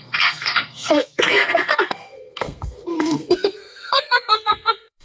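A person laughing in short, repeated giggling bursts.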